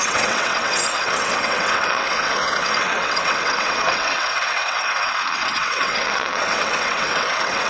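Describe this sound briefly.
Metal lathe running steadily while a 1/4-inch pilot drill bit in the tailstock chuck bores into the spinning workpiece.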